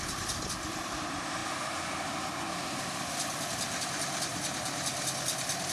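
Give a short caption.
Fendt 942 tractor running under load while it pulls a working Massey Ferguson 2290 large square baler through straw, the tractor's engine mixed with the clatter of the baler.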